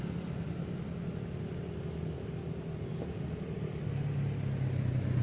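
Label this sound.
vehicle engine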